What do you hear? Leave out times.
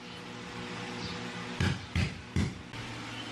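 A chef's knife chopping garlic on a wooden cutting board.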